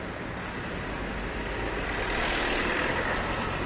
Limoges, Place Denis-Dussoubs, Talons aiguille
Dimanche matin dans la circulation...